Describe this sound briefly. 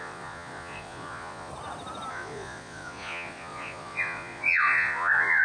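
Wild birds calling.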